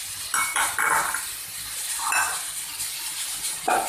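Kitchenware being handled on a counter: a few separate clinks and knocks of bowls and utensils with short scrapes between them. The sharpest knock comes about two seconds in.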